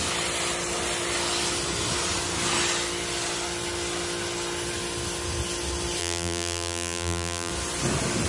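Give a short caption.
Pressure washer running with a steady motor hum while its wand sprays a hissing jet of water onto a car's bodywork and wheel.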